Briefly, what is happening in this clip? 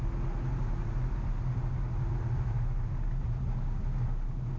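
Land Rover Discovery 3 driving along a rough lane: a steady low engine drone with tyre and wind noise.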